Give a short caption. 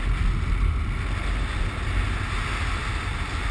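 Harley-Davidson Sportster V-twin engine running steadily at cruising speed on the road, with heavy wind rushing over the camera microphone.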